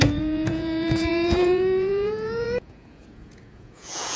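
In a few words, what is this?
voice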